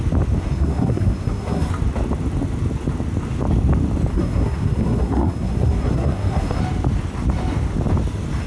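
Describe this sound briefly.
Passenger train running along the track, heard from aboard a carriage, with a steady rumble and irregular wheel knocks.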